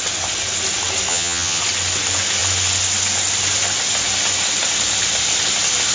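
Karanji pastries deep-frying in hot oil: a steady sizzle of bubbling oil with small scattered crackles.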